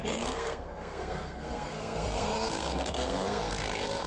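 Car engine revving hard, its pitch climbing and dropping several times.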